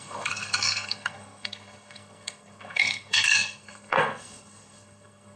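A small metal ring being handled and set down on a tabletop: soft rustling about half a second in, then a few sharp light clinks and taps, the loudest about four seconds in.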